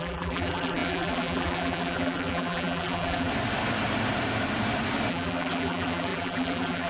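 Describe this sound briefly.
Flour-coated squid pieces deep-frying in a vat of hot oil.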